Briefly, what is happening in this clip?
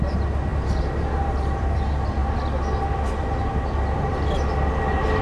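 Jet airliner engines running in the distance.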